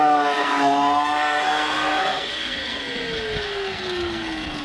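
Electric angle grinder running at speed, then switched off about two and a half seconds in and spinning down, its motor whine falling steadily in pitch.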